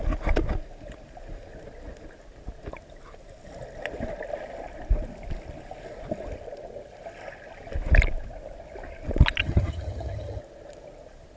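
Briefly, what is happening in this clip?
Underwater sound heard from just below the sea surface: muffled sloshing of water with scattered sharp clicks and knocks.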